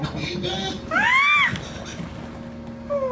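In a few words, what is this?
toddler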